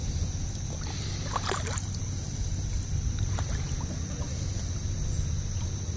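Steady high-pitched chorus of crickets over a low, even rumble, with one brief click a little under two seconds in.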